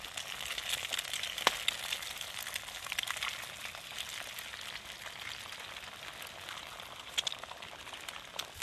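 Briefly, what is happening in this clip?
Sausages and eggs sizzling and crackling in a frying pan over a Swedish log fire.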